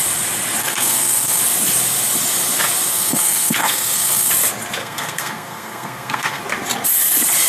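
Compressed air hissing out of a small oscillating-cylinder wobbler engine, with a few light clicks as the flywheel is turned by hand to get it started. The hiss stops for about two seconds midway, then comes back.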